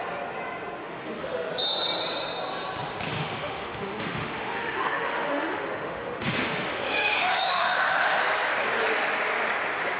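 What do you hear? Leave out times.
Volleyball being played in an echoing sports hall.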